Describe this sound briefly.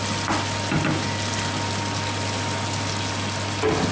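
Diced onions sizzling steadily in ghee in an aluminium pan, with a wooden spoon knocking against the pan now and then as they are stirred.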